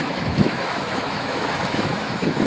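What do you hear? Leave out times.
Water churning and lapping in a propeller's wash behind a wooden sailing ship.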